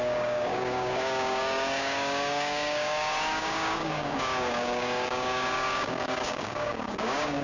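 Race car engine heard from inside the cabin, its note climbing steadily under power with a break about four seconds in, then falling and swooping back up about seven seconds in, over constant wind and road noise.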